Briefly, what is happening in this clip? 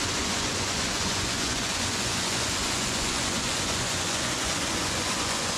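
Upper Latourell Falls, a waterfall: a loud, steady rush of falling water.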